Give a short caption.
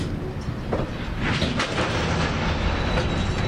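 Electric freight train passing, its wagon wheels clacking irregularly over the rail joints, with strong wind rumbling on the microphone.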